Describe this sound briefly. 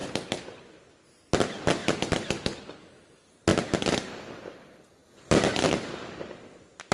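Heron 'Burning Wolf' compound firework cake (144 shots, 25 mm calibre) firing.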